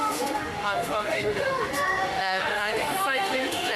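People talking, with voices running on throughout and no other distinct sound.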